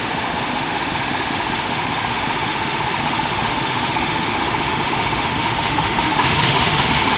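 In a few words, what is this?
tractor engine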